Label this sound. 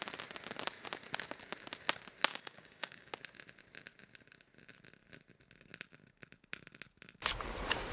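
firework fountain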